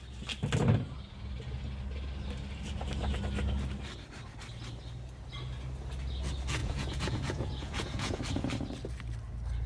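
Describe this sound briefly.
Kitchen knife cutting through a watermelon's rind and flesh, with several sharp crunches and knocks, over a low steady hum.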